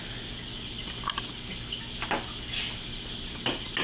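Hands pressing small wooden plugs into drilled holes in a hammered dulcimer's wooden frame: a sharp click about a second in, a fainter one a second later and another near the end, over faint room noise.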